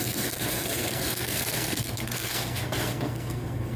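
Clear plastic bag crinkling as folded towels are pulled out of it, in uneven bursts that thin out toward the end.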